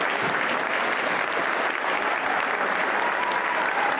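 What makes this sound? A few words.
applause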